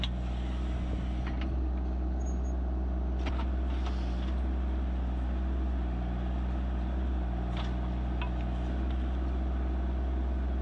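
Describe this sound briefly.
The Rural King RK24 tractor's 24-horsepower Yanmar diesel engine running steadily while it works the backhoe. Scattered short clicks and scrapes of metal against dirt and stone come through from time to time.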